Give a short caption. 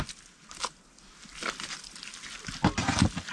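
A handful of sharp knocks or chopping strikes, irregularly spaced.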